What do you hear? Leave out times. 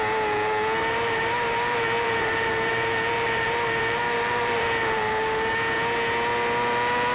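Formula 500 dirt-track car's engine running hard at high, steady revs, heard from on board.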